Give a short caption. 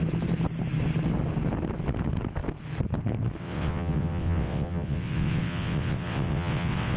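A hexacopter's six brushless motors and propellers run as it lifts off and climbs, a steady buzz whose pitch wavers as the throttle changes. Wind buffets the onboard GoPro's microphone.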